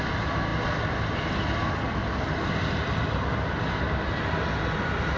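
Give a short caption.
Strong wind from a nearby tornado blowing hard over a phone's microphone: a loud, steady, rushing noise with no letup.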